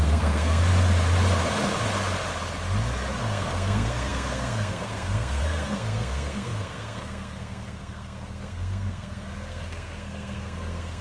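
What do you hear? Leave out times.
1996 Jeep Grand Cherokee ZJ engine revving up and down in repeated pushes as the tires churn through mud and water.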